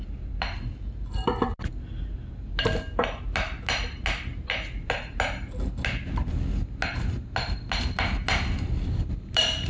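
Sharp taps on mixing bowls with a short ringing tail as the last of the flour is knocked out of a ceramic bowl into a stand mixer's steel bowl, the mixer stopped. There are a few spaced taps at first, then a steady run of about two or three a second through the middle, then a few more.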